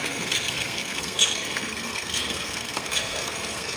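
Water pouring from a carved stone spout and trickling steadily into a stone channel below.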